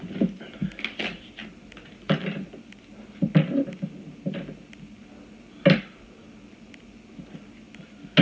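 Tarot deck being shuffled and handled on a tabletop: irregular soft card clicks and light taps, with two sharper knocks in the second half.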